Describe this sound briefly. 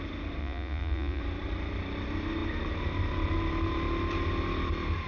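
Sodi rental go-kart's motor heard from on board, its pitch climbing as the kart speeds up and dropping as it eases off into the corners, over and over, with a steady low rumble of the kart underneath.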